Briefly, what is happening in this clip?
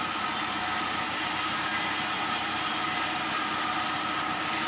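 Vertical band sawmill running, its blade ripping lengthwise through an acacia log.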